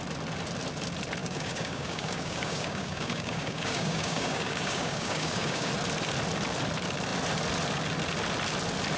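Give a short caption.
Heavy rain falling steadily on a car's roof and windshield during a thunderstorm, heard from inside the car as a dense, even hiss.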